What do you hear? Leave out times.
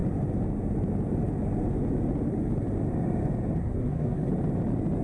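Helicopter running on the ground with its rotor turning.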